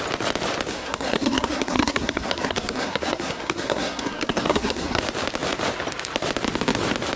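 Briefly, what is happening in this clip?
Fireworks display: aerial shells bursting one after another with dense, continuous crackling and bangs.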